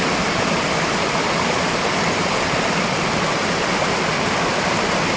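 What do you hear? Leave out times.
Shallow stream water rushing and splashing over a low rocky cascade, a steady, unchanging rush.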